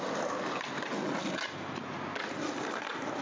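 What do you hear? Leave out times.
Skateboard rolling over rough concrete: a steady gritty wheel rumble, broken by several sharp clacks of the board popping and landing.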